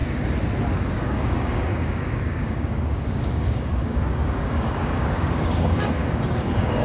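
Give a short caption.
Steady city street traffic: the rumble of cars and engines going by.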